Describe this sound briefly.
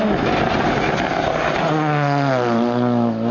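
Rally cars at full throttle on a tarmac stage, passing one after another. Engines rev hard and drop through gear changes.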